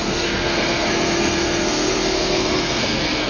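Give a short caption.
Wood lathe running while a spindle gouge cuts the thin stem of a cherry goblet: a steady scraping hiss of the cut, which drops away and returns as the tool comes off and back onto the wood.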